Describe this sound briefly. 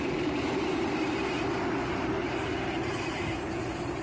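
Argo Wilis passenger train passing close by at reduced speed for track work.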